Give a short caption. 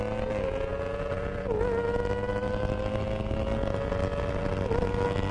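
Kawasaki Ninja ZX-25R's 250 cc inline-four engine at high revs under hard acceleration, its pitch climbing slowly, with a brief dip at each gear change, four in all.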